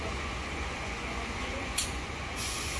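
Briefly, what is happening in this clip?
A KAI CC 201 diesel-electric locomotive idling with a steady low rumble.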